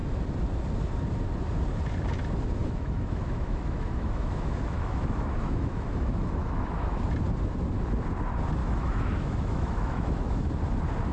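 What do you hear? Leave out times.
A car driving at a steady speed: continuous road and wind noise with a heavy low rumble and wind buffeting the microphone.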